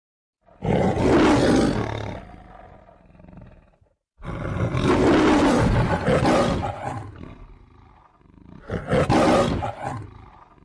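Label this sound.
lion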